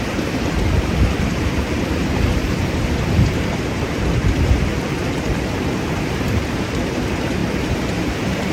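Steady rush of water from a small cascade flowing into the hot-spring pool, with a few low rumbles between about a half and four and a half seconds in.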